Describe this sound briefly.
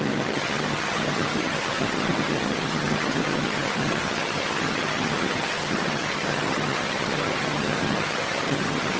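Steady rushing of water pouring over a low weir and tumbling down a rocky channel.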